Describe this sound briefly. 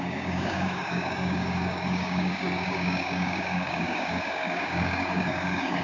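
Sonalika DI-50 RX tractor's diesel engine running steadily under load as it ploughs a flooded, muddy paddy field.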